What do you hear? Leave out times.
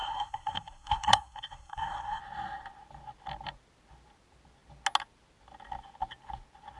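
Close scraping and rubbing against the camera in uneven bursts, with four sharp knocks.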